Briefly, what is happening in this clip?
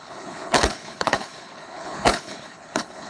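Consumer aerial firework cake firing shot after shot.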